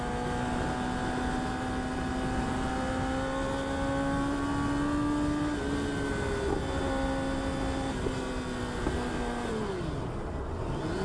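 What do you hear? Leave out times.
Kawasaki ZX-10R's inline-four engine and exhaust under way.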